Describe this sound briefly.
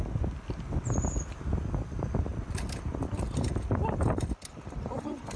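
Wind buffeting a phone microphone on a moving bicycle, a loud, rough rumble that rises and falls with the riding, over street traffic.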